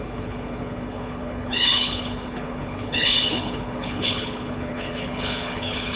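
Newborn kittens mewing in high, thin squeaks, with two louder cries about one and three seconds in and several fainter ones after, over a steady low hum.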